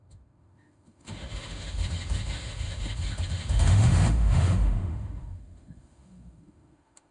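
Cold start of a 1987 Chevy Suburban's 6.2 L Detroit Diesel V8. The starter cranks the engine for a couple of seconds, and the engine fires and runs loudest for about a second. The sound then falls away, and a couple of clicks come near the end.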